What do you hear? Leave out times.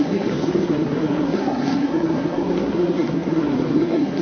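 Neoplan AN440LF-ETB electric trolley bus in motion, heard from inside the passenger cabin: a steady electric drive whine over road and body noise.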